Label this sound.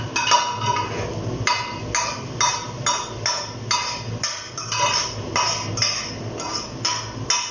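pot stirring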